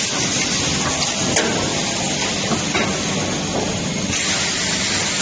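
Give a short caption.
Automatic blister-card welding, cutting and sealing machine running.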